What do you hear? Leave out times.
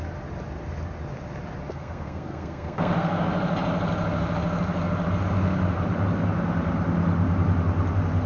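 Steady low engine hum of motor vehicles, with a few faint clicks.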